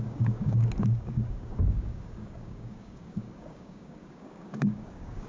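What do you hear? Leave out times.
Wind and small waves on a beach.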